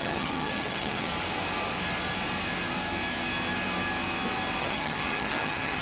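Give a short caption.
Sawmill machinery running steadily.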